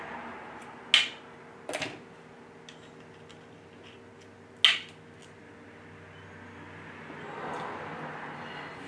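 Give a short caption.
Tile nippers snapping bits off porcelain tile: about ten sharp cracks, some in quick pairs, scattered through the stretch. Softer rustling of tile pieces being handled on a towel comes in between.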